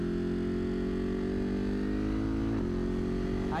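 Ducati Monster 937's 937 cc Testastretta V-twin accelerating hard in second gear, its pitch rising steadily. Near the end comes a quick upshift to third, and the engine pulls on at a lower pitch.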